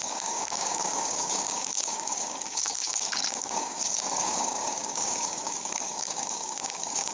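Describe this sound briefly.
Sped-up wind and road noise from a bicycle ride.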